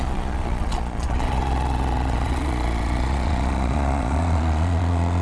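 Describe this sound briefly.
Honda Monkey 125's single-cylinder engine pulling under acceleration.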